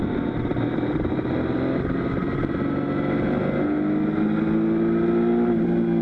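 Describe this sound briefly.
Motorcycle engine running at road speed, its pitch holding fairly steady with slow drifts.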